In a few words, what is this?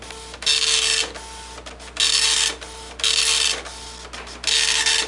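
printer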